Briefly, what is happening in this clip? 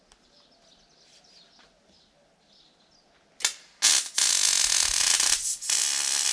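MIG welder arc welding a tube chassis.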